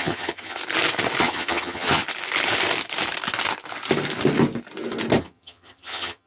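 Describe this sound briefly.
Clear plastic packaging bag crinkling and crackling as hands handle it and work it open.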